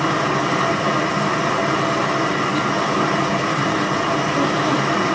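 Bathtub tap running steadily, water pouring into the tub as it fills for a bubble bath.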